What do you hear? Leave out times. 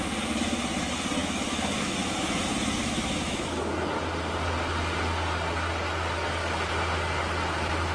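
Search-and-rescue helicopter running at a low hover close overhead: a loud, steady engine and rotor drone.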